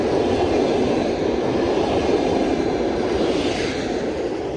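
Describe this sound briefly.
Siemens ER20CF diesel-electric locomotive and its passenger coaches passing close at speed.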